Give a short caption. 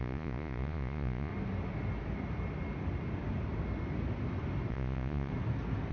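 Steady in-flight cabin noise of a Boeing 777-300 airliner, heard from inside the lavatory.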